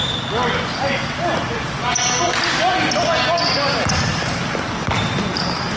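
Basketball bouncing on a hardwood gym floor during a game, with a couple of sharp bounces in the second half, amid short squeals of sneakers and players' voices echoing in a large hall.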